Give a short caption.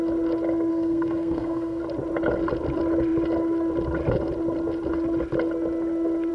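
Steady mechanical hum built around one constant mid-pitched tone, with fainter higher tones and a low rumble beneath.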